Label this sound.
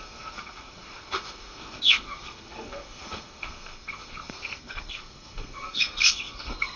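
small animal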